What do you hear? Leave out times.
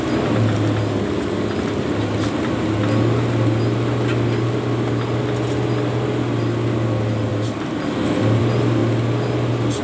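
Hino 260 JD dump truck's diesel engine running under way, heard from inside the cab, with a loud low drone that cuts in and out.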